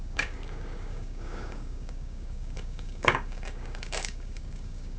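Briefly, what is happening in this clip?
Pink anti-static plastic bag being handled and opened, crinkling with scattered crackles and a few sharp snaps.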